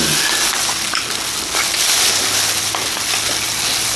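Close-miked sounds of eating and handling a seafood boil: king crab and lobster meat being pulled from the shell with plastic-gloved hands, with scattered shell clicks over a steady hiss. Someone gives a short low "mm" at the start.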